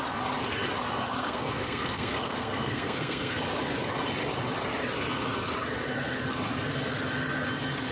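Portland 12-amp electric blower vacuum mulcher running in vacuum mode, its tube sucking up wet oak leaves. A steady motor-and-impeller hum with a high whine, over a rustling crackle as the leaves are drawn in and chopped.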